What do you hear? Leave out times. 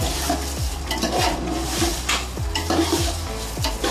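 A metal spoon stirs and scrapes vermicelli and crushed coconut frying in a large aluminium pot, over a steady sizzle.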